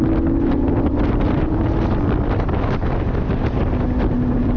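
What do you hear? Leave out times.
Porsche 718 GT4's flat-six engine pulling hard, heard from inside the cabin.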